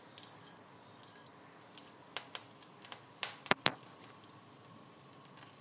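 Mustard seeds crackling and sizzling in hot oil in a kadai while curry leaves and dried red chillies go in, for a tadka. A few sharp clicks stand out about two to three and a half seconds in.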